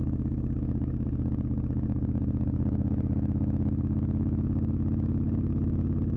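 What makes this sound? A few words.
motorcycle engine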